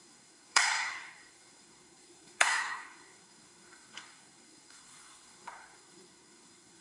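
Glass thermometers knocking against glass beakers as they are set in place: two sharp clinks about two seconds apart, each ringing briefly, then two fainter taps.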